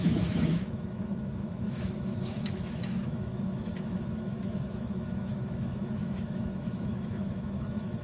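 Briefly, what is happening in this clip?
A steady machine hum, like a fan or motor, with faint light ticks and rustles from hands working damp sphagnum moss.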